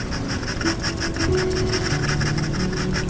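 Pencil scratching on paper in rapid short strokes, several a second, as fur is hatched in with quick repeated marks.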